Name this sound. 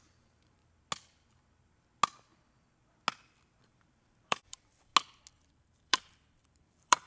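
knife chopping wood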